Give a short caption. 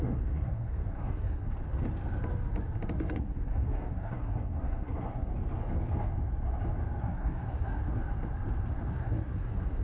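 A JR Joban Line electric train running, heard from inside the train: a steady rumble with wheels clicking over rail joints and points.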